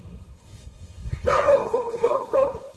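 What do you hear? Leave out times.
A dog barking in two quick runs.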